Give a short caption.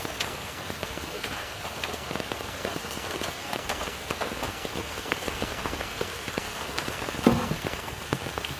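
Steady rain falling and pattering on surfaces.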